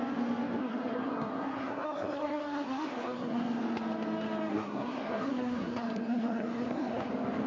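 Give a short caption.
Several Legends race cars with Yamaha four-cylinder motorcycle engines running laps together. Their overlapping engine notes rise and fall repeatedly as the cars lift and accelerate around the track.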